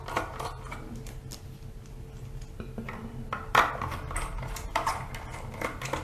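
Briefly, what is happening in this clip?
Irregular small clicks, taps and scrapes of hard plastic and metal as the connector adapter is worked off a laptop's optical DVD drive by hand.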